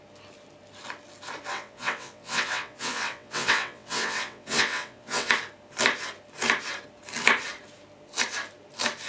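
Kitchen knife cutting through an onion and striking a wooden cutting board in a run of crisp strokes, about two a second and unevenly spaced, as the onion is diced.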